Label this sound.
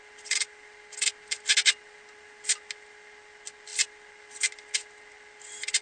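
faceplate handling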